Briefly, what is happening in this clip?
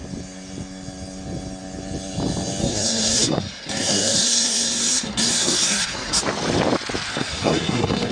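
Small children's dirt bike engine running and revving as the bike rides around, its buzzing pitch rising and falling again and again with the throttle.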